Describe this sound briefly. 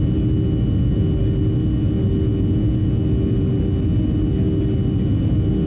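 Cabin noise of a Boeing 737-300 climbing out just after takeoff, its CFM56-3 turbofan engines running at climb power.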